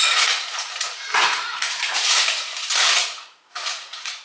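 Rigid plastic lid being pressed and scraped onto a bowl: rough crackling and scraping of plastic in a few bursts, dying away near the end.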